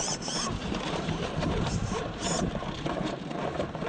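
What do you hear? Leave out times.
Electric motor and gearbox of an upgraded Remo Hobby Honcho RC rock crawler whining under load as it climbs rock, the pitch wavering with the throttle, with a few sharp knocks of tyres and chassis on rock.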